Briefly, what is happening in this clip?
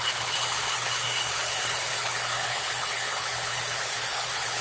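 Hot air brush (round-brush hair dryer) blowing steadily as it is drawn through a section of damp hair, with a thin high whine that comes and goes.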